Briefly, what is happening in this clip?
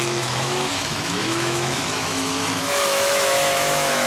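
Lifted mud-bogging trucks' engines revving hard as the trucks run through deep mud, the pitch rising and falling again and again. Several trucks follow one another, with the engine note changing at each new pass.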